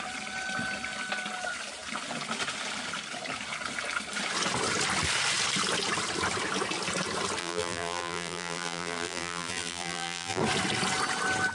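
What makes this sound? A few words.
running water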